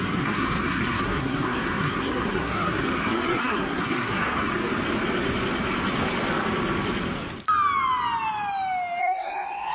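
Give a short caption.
A helicopter passes overhead with a steady noisy rotor sound.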